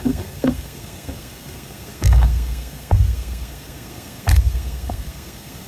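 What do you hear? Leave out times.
Fingers tapping and handling a phone mounted on a small telescope, picked up by the phone's own microphone.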